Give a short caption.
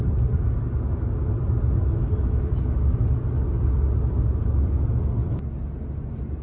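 Road noise inside a moving vehicle.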